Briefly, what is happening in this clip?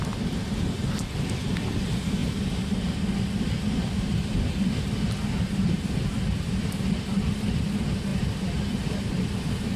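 Steady low rumble of a moving train heard from inside the carriage, mixed with wind and rain noise.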